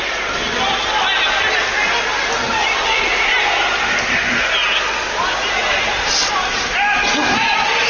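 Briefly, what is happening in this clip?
Football stadium ambience with distant voices shouting and chanting from the pitch and stands.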